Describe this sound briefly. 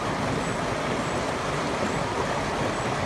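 A small river running over rocks in a shallow cascade: a steady rushing and babbling of water.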